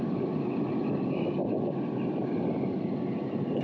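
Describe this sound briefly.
Steady rumble of running rooftop air-conditioning machinery.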